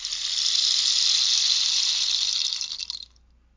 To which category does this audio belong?
Sound effects > Objects / House appliances